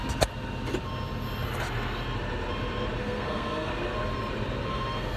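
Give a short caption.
Kioti PX1153 tractor's diesel engine running steadily, heard from the cab.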